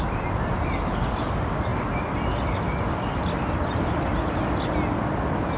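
Steady noise from the camera's built-in microphone, heavy in the low end, with faint high chirps of small birds scattered throughout.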